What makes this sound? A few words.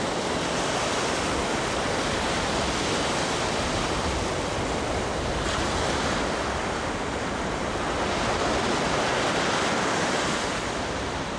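surf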